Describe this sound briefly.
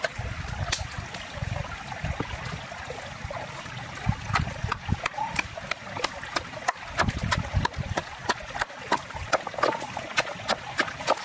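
Wooden pestle pounding red chillies in a stone mortar.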